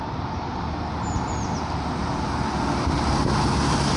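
A 2017 Ford Transit van's 2.0-litre EcoBlue four-cylinder diesel and its tyres on asphalt grow steadily louder as the van approaches and passes close by near the end. The tyre hiss rises, and the engine hum comes in strongly for the last second or so.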